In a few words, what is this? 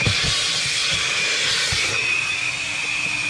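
pressure washer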